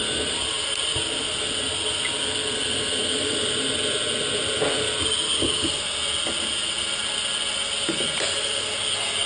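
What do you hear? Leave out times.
Titan TM25V milling machine's spindle spinning up and running with a steady whir while a twist drill bores into a bright mild steel T-slot nut, with a few short knocks along the way.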